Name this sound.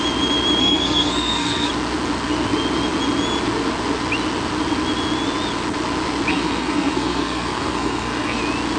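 bald eagle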